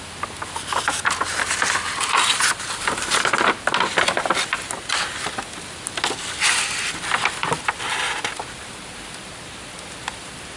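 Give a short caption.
Stiff, centuries-old paper pages of a 1617 printed book being handled and turned by hand: dry crackles, clicks and rustles in irregular clusters.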